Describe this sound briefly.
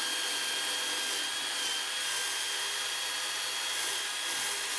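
Cordless DeWalt drill with a glass-and-tile bit grinding a hole into ceramic wall tile: a steady whine over grinding noise.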